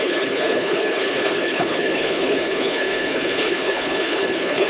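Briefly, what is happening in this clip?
Canister vacuum cleaner running steadily, with a thin high whine over its motor noise.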